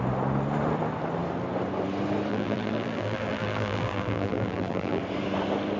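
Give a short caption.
Škoda saloon driven hard around a tight slalom course.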